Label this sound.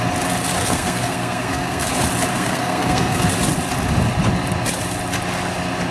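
concrete vibrator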